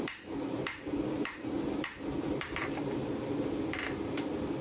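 Hand hammer striking red-hot steel on an anvil to taper a hardy cut-off tool: sharp blows about every half second or so, growing lighter and sparser after about three seconds. A steady low hum runs underneath.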